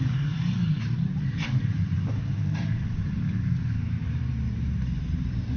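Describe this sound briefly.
Several wreck-race cars' engines revving hard on a dirt track, their pitches rising and falling as they accelerate and ease off, with a few sharp clicks among them.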